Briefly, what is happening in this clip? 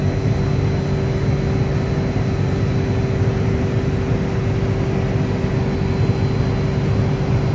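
Fluidized-bed sawdust dryer plant running: loud, steady machine noise from its industrial fans and hot-air ducting.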